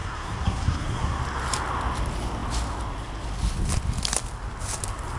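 Footsteps pushing through tall, dry brush and weeds, with stems rustling and brittle twigs crackling and snapping now and then, over a steady low rumble.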